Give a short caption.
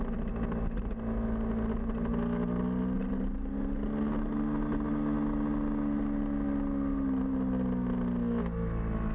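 A small engine running at speed.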